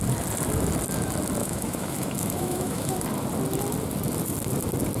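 Small open fire of twigs and dry grass crackling, with scattered sharp pops, one stronger pop near the end.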